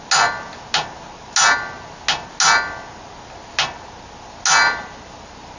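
Piezo igniter button on a gas water heater's control valve clicking repeatedly to spark the pilot: sharp snaps alternating with softer clicks, about a second apart.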